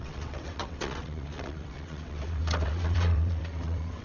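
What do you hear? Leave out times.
A riding lawn tractor being manhandled up into a pickup truck bed: scattered knocks and clanks of its body and wheels against the truck, over a steady low hum.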